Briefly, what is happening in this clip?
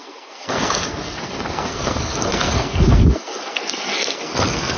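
Wind gusting hard across the microphone, with a plastic tarpaulin rustling and flapping as it is pulled over a wooden pole frame.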